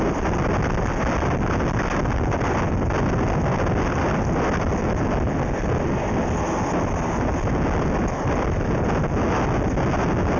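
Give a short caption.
Wind buffeting the microphone of a skater-mounted action camera, mixed with the rumble of inline skate wheels rolling on asphalt. It is loud and steady throughout.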